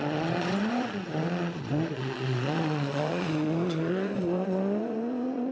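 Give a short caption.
Renault Clio Williams Group A rally cars' 2.0-litre 16-valve four-cylinder engines at full throttle on a stage, in three passes one after another. In each, the engine note rises and falls repeatedly as the driver revs up and changes gear.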